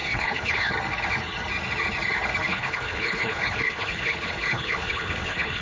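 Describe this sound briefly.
DeLonghi EC702 espresso machine's steam wand steaming half-and-half in a stainless steel pitcher: a steady hiss with rapid, high-pitched squeals as the milk heats and froths.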